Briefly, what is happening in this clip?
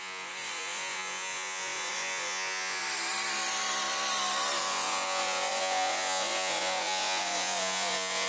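A pulling pickup truck's engine at full throttle, dragging a weight-transfer sled down the track.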